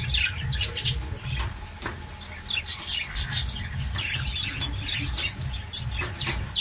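Caged parrots chirping and squawking: many short, sharp high calls overlapping, over a low rumble.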